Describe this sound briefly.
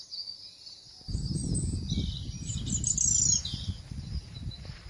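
Small songbirds chirping and trilling, with light rustling as litter is handled in a gloved hand.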